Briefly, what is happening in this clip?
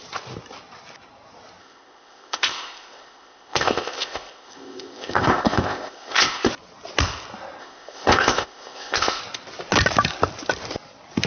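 Firewood being split by hand on a chopping stump.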